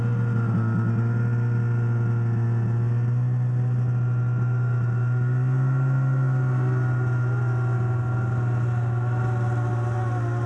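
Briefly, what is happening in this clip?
1974 John Deere 300 snowmobile's Kohler 295 two-stroke engine idling steadily.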